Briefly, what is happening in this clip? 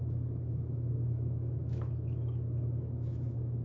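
A person eating broasted chicken: scattered short bites, chews and mouth clicks over a steady low hum.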